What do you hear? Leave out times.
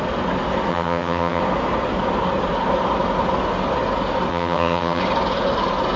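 Steady diesel engine drone from a harbour tug working against a ship's hull, a constant hum over a low rumble.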